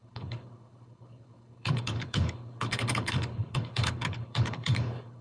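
Computer keyboard typing: a quick run of keystrokes that starts about one and a half seconds in and lasts about three seconds, as a word is typed into a web form.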